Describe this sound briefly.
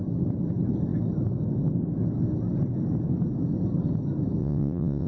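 Jet airliner cabin noise heard from a window seat: the engines and rushing air make a steady, even low drone that does not change.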